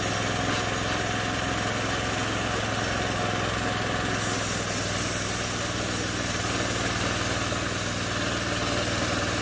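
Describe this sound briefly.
Homemade bandsaw mill running steadily: its small gas engine drives the band blade while the saw head travels along the log, sawing a board.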